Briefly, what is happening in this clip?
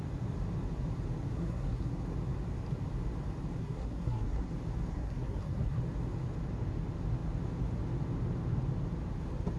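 Steady low road rumble of a car driving, heard from inside the cabin.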